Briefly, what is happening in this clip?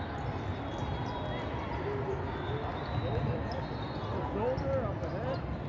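Din of a volleyball game in a large hall: steady crowd chatter with scattered ball hits and shoe squeaks on the court floor.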